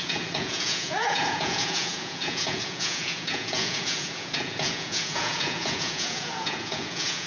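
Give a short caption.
Aluminium foil food-container making machine running.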